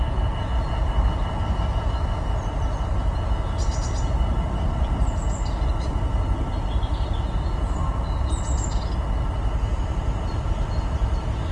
The Kennet and Avon Bridge, Southcote Reading UK - Freight Train Crossing
DR60D Mk11and a pair of Pluggies set XY with foam add-ons.
15 January 2021, ~11:00